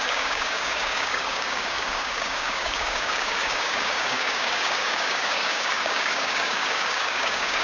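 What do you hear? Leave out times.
A small forest brook babbling with a steady, gentle rush of water. The rush comes from air bubbles churned into the water as it flows.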